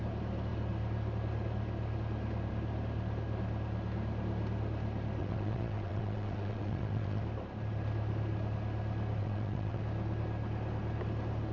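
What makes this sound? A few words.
aircraft engine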